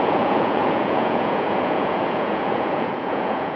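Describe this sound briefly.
Steady rush of wind over the plane's onboard RunCam 2 microphone in flight, slowly getting quieter, with no motor whine heard: the motors are throttled back and the plane is gliding.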